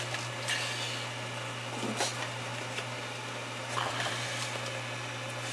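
Whirlpool fridge-freezer compressor running with a steady low hum, just switched on by the temperature controller calling for cooling. A couple of faint clicks stand out, about a second and two seconds in.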